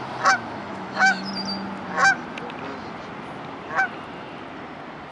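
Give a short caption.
Canada geese honking.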